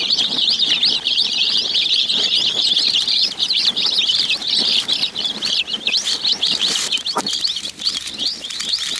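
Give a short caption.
A crowd of baby chicks peeping all at once, a dense, unbroken chorus of high peeps. A few short knocks sound through it.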